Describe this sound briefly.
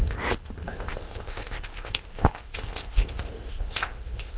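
Close-miked chewing and eating of a cream-filled chocolate cupcake, with wet mouth clicks and smacks throughout.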